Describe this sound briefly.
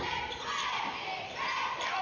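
Basketball game in a gym: a ball bouncing on the hardwood floor and short sneaker squeaks.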